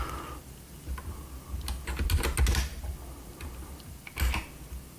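Computer keyboard keys being typed in short, irregular bursts, with a quick run of keystrokes in the middle and one louder keystroke near the end.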